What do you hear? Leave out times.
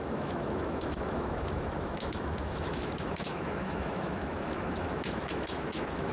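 Small twig campfire crackling.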